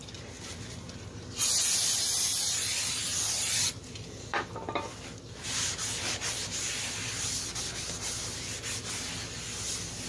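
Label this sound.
spray can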